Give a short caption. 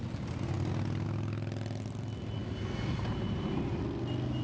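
Big V-twin cruiser and touring motorcycles rumbling past at parade speed, one after another.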